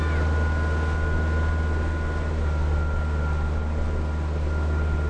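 Canal tour boat's motor running steadily, heard from on board: a strong low hum with a faint steady high tone above it and wash noise.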